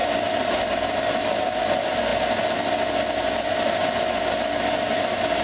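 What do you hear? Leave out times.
Lathe turning a steel axle: the spindle runs with a steady whine over an even hiss while the turret tool cuts under flowing coolant.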